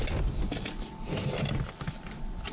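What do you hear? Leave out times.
A bunch of airplane keys jangling and clicking as they are handled, with a few dull bumps of handling in the cabin.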